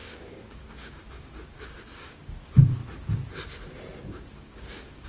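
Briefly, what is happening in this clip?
4B graphite pencil sketching on sulphite paper: faint, scratchy strokes in short runs.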